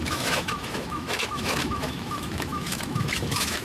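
Plastic cling film crackling as it is pulled off the roll and wrapped over a jar, in irregular sharp crinkles. Behind it a bird chirps steadily, about three short calls a second.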